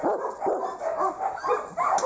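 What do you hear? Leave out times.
Several dogs barking and yipping, short barks overlapping almost without pause.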